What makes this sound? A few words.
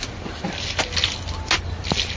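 knocking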